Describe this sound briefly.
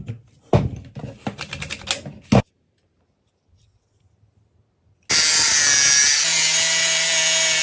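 Milwaukee cordless drill-driver running in short bursts as it tightens screws.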